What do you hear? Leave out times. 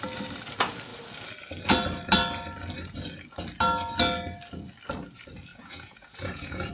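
Butter and flour roux sizzling in a metal pot while a spoon stirs it, with repeated scraping strokes against the pot.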